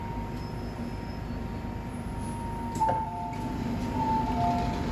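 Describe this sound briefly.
MTR M-train electric multiple unit heard from inside the car, running in the tunnel and slowing into a station.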